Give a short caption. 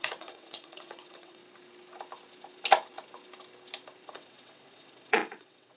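Scattered sharp clicks and taps from working a wall outlet by hand: the wire being shaped with pliers and hooked under the outlet's terminal screw, and a screwdriver turning it. The clicks are irregular and spread out, a few of them louder, over a faint steady hum.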